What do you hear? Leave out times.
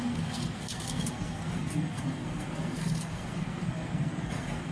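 Budgerigars giving a few short, high squeaky chirps over a steady low hum.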